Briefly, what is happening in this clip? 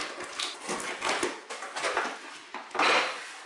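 Cardboard boxes being opened and handled: a quick run of scrapes, knocks and rustles from flaps and box sides.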